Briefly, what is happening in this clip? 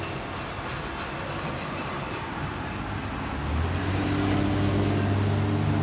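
Motor vehicles on the road, with a steady wash of traffic noise.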